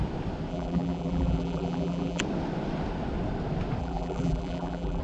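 Wind on the microphone and water sloshing against a small boat, a steady low rush, with one sharp click about two seconds in.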